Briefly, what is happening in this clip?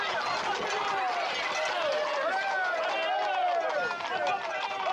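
A crowd of people shouting and calling over one another without a break, with running footsteps on the road.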